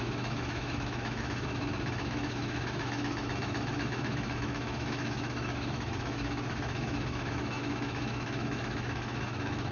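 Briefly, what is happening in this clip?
A steady low mechanical hum, like a motor running, unchanging throughout.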